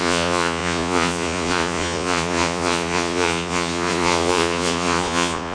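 Hand milking of a Gir cow: faint, rhythmic squirts of milk hissing into a steel bucket partly filled with frothy milk, about two to three squirts a second.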